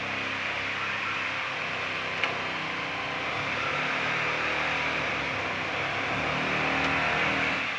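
Steady engine and traffic noise, a continuous hiss with a low hum under it.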